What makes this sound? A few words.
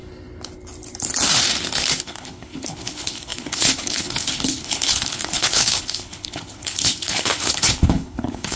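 shrink wrap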